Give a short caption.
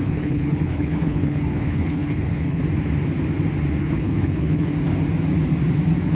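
A steady low hum and rumble of background noise, even throughout, with no distinct events.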